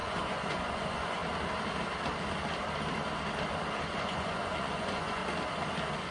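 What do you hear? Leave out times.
Niche Zero conical burr grinder grinding a dose of espresso beans with a loud, steady grinding noise.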